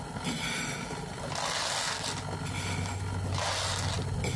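Dry alphabet macaroni scooped off a plate and poured by hand into its cardboard box, rattling in short pours about every two seconds.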